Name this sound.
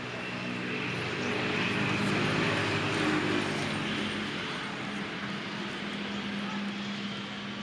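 engine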